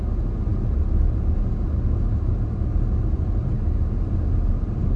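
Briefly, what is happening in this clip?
Steady low rumble of road and engine noise inside a moving car's cabin.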